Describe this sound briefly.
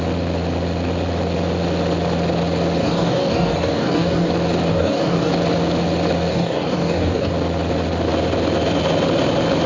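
Pitts S-2A biplane's engine and propeller running steadily under power through aerobatic manoeuvres, a continuous drone whose tone shifts briefly a few times.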